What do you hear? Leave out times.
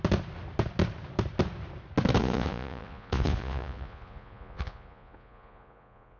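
Daytime aerial fireworks bursting.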